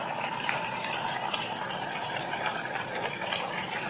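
Duck breast sizzling in its own rendered fat in a frying pan: a steady hiss with small scattered crackles.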